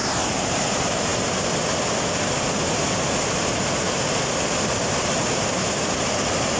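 Swollen, muddy waterfall rapids pouring over rocks: a loud, steady rush of white water.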